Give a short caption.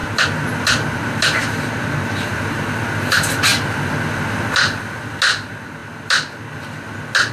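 Knife chopping vegetables on a cutting board.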